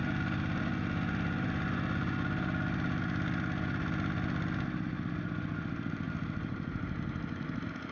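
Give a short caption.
Two-wheel walking tractor's single-cylinder diesel engine running steadily under load, hauling a trailer of rice sacks through deep mud.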